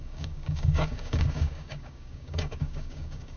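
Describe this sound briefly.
Scissors snipping a narrow paper strip in a few short, separate cuts, with light handling knocks of the cardboard box on the table.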